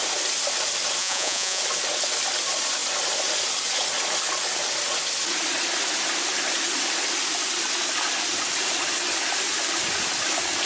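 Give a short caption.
Steady rush of a running stream, with an occasional light click over it.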